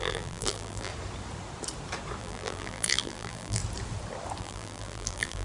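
A person chewing a mouthful of noodles, with scattered soft, wet mouth clicks and a few slightly louder clicks about halfway through.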